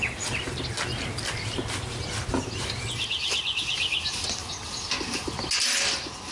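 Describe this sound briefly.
Birds calling in short runs of quickly repeated high notes, over soft clicks and rustles of hands working rose petals in metal bowls.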